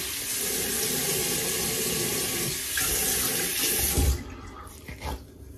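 Bathroom tap running steadily into a sink, shut off about four seconds in, followed by a few soft bumps.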